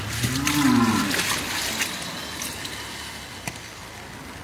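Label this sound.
cow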